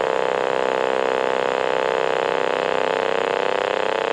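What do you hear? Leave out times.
Steady droning hum with a rapid pulse and a sweeping, phasing quality, like a running motor.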